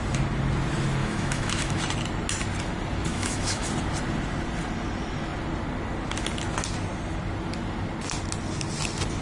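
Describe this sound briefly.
Chocolate-bar wrapper and its inner foil being torn open and unfolded by hand.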